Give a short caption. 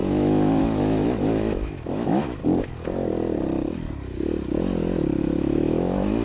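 Yamaha WR250F dirt bike's four-stroke single-cylinder engine, revving up and down as the throttle is worked on and off.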